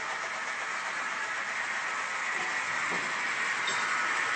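Märklin model trains running on the layout's track: a steady rolling whir that grows louder as the steam locomotive model comes closer, with a single click about four seconds in.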